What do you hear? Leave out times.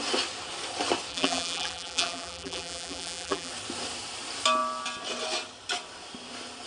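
Sliced onions and ginger-garlic paste sizzling in hot oil in a large metal pot while being stirred, the spoon scraping and knocking against the pot.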